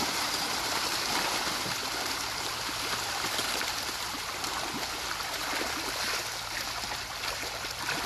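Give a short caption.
Running water.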